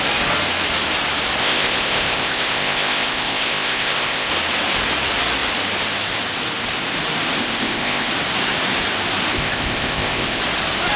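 Mountain waterfall: a steady, even rush of falling water and white water churning in the plunge pool.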